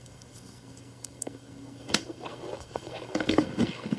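Close-up crunching and chewing of a baked cornstarch chunk, starting with a sharp click about two seconds in and growing into a cluster of crisp crunches near the end.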